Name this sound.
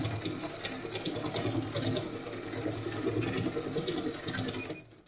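sewing machine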